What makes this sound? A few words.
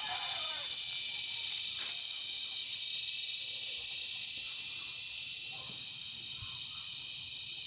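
cicada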